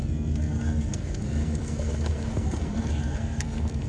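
A boat motor running steadily: a low drone with a held tone that dips briefly and comes back a couple of times, and a few faint clicks over it.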